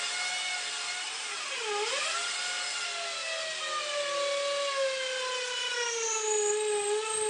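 Corded electric drill boring into the wall: a steady motor whine whose pitch dips sharply under load about one and a half seconds in, then slowly sinks as it bites. It stops near the end, followed by a short loud burst.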